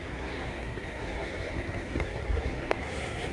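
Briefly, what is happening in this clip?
Steady rushing of the turbulent tailwater below a dam, with a few scattered small clicks and knocks.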